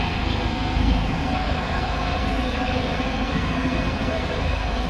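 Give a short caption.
Boat's Chevrolet big-block 454 V8 idling steadily.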